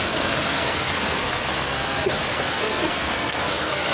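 Steady rushing hiss of outdoor background noise, with two faint ticks in its second half.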